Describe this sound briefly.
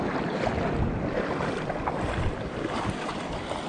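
Small waves washing in shallow surf, with wind buffeting the microphone.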